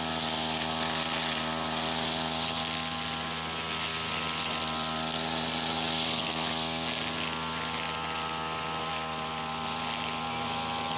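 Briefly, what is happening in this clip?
Brush cutter engine with a nylon trimmer line running steadily at cutting speed through short grass.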